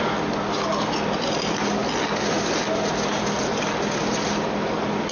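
Popcorn rustling in a plastic bowl as a hand picks through it, with soft irregular rustles and light clicks.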